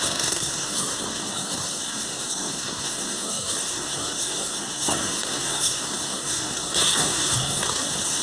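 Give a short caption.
Near-quiet room hum and hiss.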